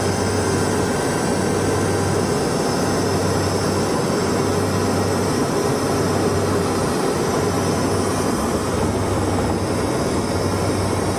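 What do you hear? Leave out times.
Helicopter in flight heard from inside the cabin: a steady, even rush of engine and rotor noise.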